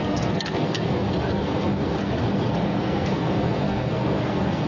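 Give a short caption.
Steady mechanical drone with a low, even hum, like nearby machinery running, with a few faint clicks of hands and tools on wiring.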